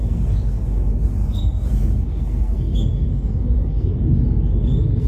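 Three short bird chirps, spaced about a second and a half apart, over a steady low outdoor background rumble.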